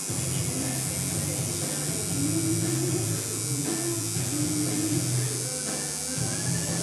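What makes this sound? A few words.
tattoo machine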